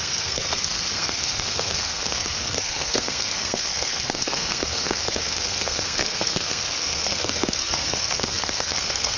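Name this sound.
rain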